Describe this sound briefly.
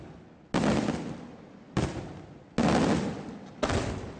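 Daytime fireworks display.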